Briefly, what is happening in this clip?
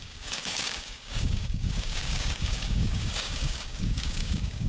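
Dry leaves and twigs rustling and crackling as cut leafy branches are picked up and gathered from a pile, in several swishes, over a steady low rumble of wind on the microphone.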